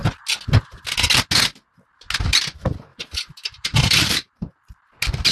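A quick run of short rattles, scrapes and clatters from screws in a plastic screw box and steel radiator brackets being handled and fixed to the wall, with brief gaps of silence between them.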